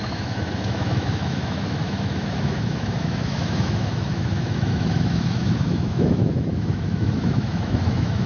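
Motorcycle engine of a tricycle running steadily, heard from close by in the sidecar as it rides through shallow floodwater, with a constant rushing hiss over it.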